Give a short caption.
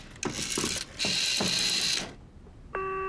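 Rotary telephone dial being wound and let spin back several times in a row, whirring and clicking.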